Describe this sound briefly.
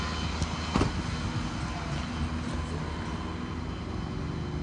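A vehicle engine idling close by, a steady low hum.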